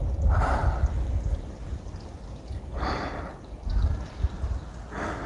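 Heavy breathing of a tired hiker: three loud breaths about two and a half seconds apart, over a low rumble on the microphone.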